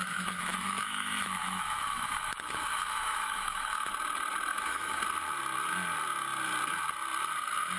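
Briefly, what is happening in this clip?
Dirt bike engine running under way on a gravel road, its pitch holding steady.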